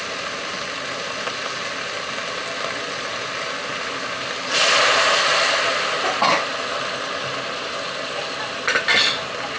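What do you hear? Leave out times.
Sliced okra sizzling in a wok.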